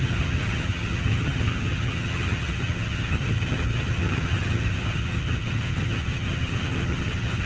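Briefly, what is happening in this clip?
Helicopter in flight, heard close up: the loud, steady, fast beat of the rotor blades over the engine and rushing air, unchanging throughout.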